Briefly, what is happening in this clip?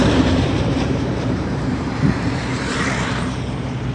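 Bedford truck passing close by.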